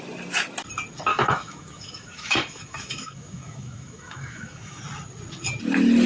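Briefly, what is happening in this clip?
A few light knocks and clicks as a steel try square and an aluminium handle are set down and shifted on a plywood board.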